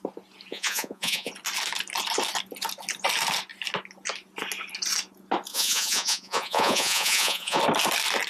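Paper food wrapper crinkling and rustling as hands pick food out of it, mixed with close-up chewing and crunching of food, in a run of irregular crackles.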